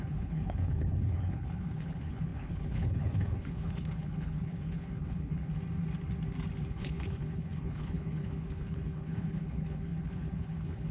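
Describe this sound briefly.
Airbus A320 cabin sound during taxi: the engines' steady low rumble with a constant whine.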